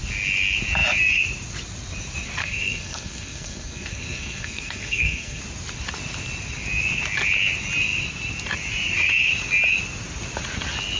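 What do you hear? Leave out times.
Night chorus of calling insects, crickets among them.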